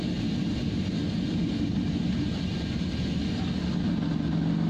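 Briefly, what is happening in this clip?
Harbin Y-12's twin turboprop engines and propellers running, a loud steady drone heard inside the cockpit.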